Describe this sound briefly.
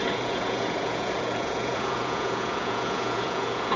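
A 16mm film projector running, its mechanism giving a steady whirring clatter.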